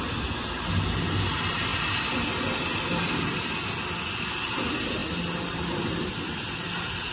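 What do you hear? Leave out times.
An oxy-fuel cutting torch on a CNC gas-cutting machine hissing steadily as it burns through thick steel plate, with a faint low hum that comes and goes.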